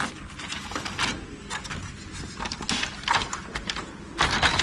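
Plastic paper guides in a laser printer's paper tray sliding and clicking against a stack of A4 paper, with a sharp click about three seconds in and a louder clatter near the end.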